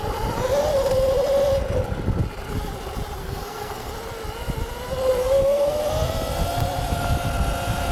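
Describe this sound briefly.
Electric dirt bike being ridden.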